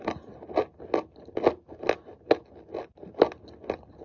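Dry chalk being chewed close to the microphone: a steady run of sharp crunches, about two a second.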